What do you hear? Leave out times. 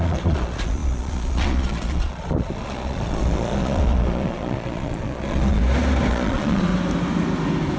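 Mack LE garbage truck with an Amrep automated side-loader body running as it works up the street, its engine revving as it pulls ahead between stops, with sharp air-brake hisses and knocks.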